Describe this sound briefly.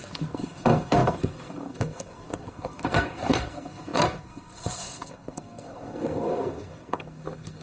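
Decorative paper being scored and handled on a work table: several sharp clicks and taps of a tool against the paper and table, with short stretches of rubbing and paper rustling.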